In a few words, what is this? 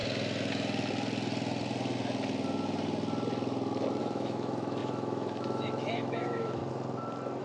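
reversing vehicle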